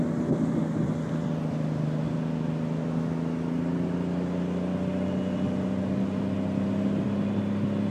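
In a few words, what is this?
vehicle engine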